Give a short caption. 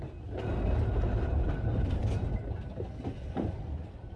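Blackpool heritage double-decker tram running along its track: a steady rumble with scattered clicks from the wheels, and wind buffeting the smartphone microphone.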